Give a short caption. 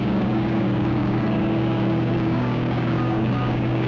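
Live rock band's distorted electric guitars and bass holding a loud, droning chord.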